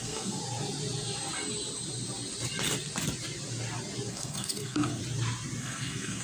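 Light handling sounds of cut plastic bottle strips and cardboard flowers being worked by hand: soft rustles and small clicks, with one sharp click about five seconds in.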